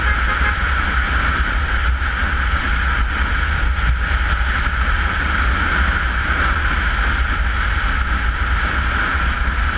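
Steady wind rush and low rumble on the camera microphone of a Honda CBR motorcycle riding at speed, mixed with road and engine noise. A vehicle horn starts faintly near the end.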